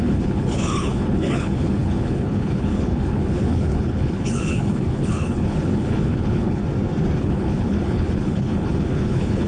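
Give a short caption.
Cabin noise inside a Boeing 787-9 rolling down the runway on its takeoff run: a steady, loud deep rumble of engines and wheels on the runway.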